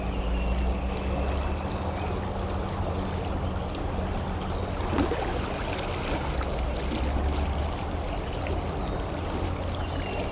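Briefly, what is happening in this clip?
Creek water flowing steadily out of a culvert, an even rushing and burbling.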